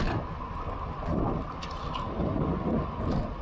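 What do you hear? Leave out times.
Steady rush of wind and road noise on a bicycle-mounted action camera while riding, with several louder gusts buffeting the microphone.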